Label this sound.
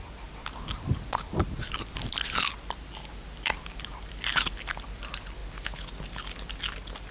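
dog chewing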